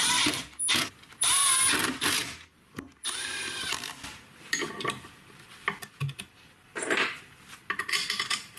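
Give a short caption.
Intermittent mechanical workshop noise.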